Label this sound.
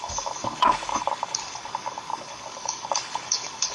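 air valve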